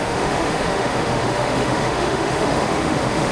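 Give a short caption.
Freight train's hopper wagons rolling past on the rails with a steady rumble and rattle of wheels and running gear.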